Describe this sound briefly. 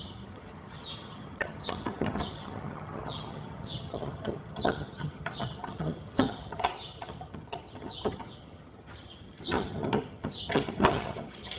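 Clicks and metallic knocks of hand tools working on a VAZ-2110 1.5 16-valve engine, as the engine is turned over by hand to check for compression.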